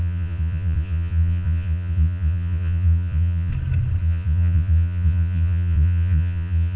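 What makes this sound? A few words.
jeep engine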